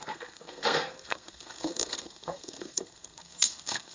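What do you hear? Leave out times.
Dry twigs rustling and snapping as they are pushed into a small wood fire in a clay stove, with a few sharp cracks.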